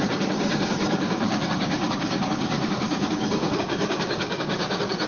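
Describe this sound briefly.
Toy train set running on toy track: a steady mechanical whir and rattle of the locomotive's small motor and wheels. It grows louder as the train comes close.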